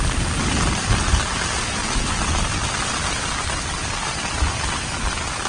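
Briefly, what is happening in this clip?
Storm wind and rain beating on a tent, a steady rushing roar from outside the fabric.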